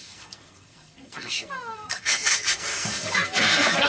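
A man's strained cry sliding down in pitch during an arm-wrestling pull, then several voices talking loudly over one another.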